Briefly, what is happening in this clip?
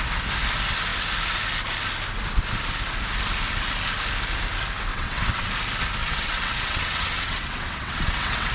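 Steady mechanical running noise, a continuous hiss and rattle of machinery, in a hayloft. It is broken a few times by dull thumps as small square hay bales are set down on the stack.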